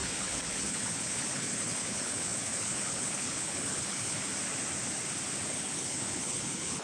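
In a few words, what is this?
waterfall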